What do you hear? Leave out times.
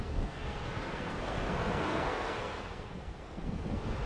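Surf on a beach.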